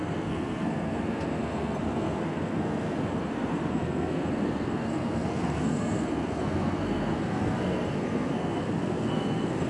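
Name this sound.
train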